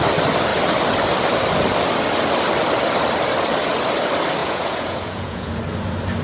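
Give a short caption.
Water rushing and churning out through the open gates of the Polavaram dam spillway.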